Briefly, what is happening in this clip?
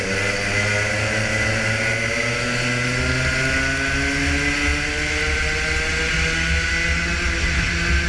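Rotax Junior Max 125cc two-stroke kart engine racing, its revs repeatedly climbing and dropping as the kart accelerates out of corners and brakes into them.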